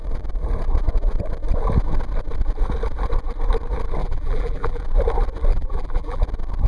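Muffled underwater rumble of seawater moving against a submerged camera's microphone, steady and loud with no clear events.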